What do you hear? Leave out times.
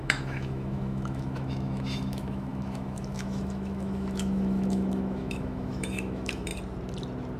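Close-up eating sounds: a metal fork clinking and scraping on a plate, with noodles being slurped and chewed, in scattered sharp clicks and short wet bursts over a steady low hum.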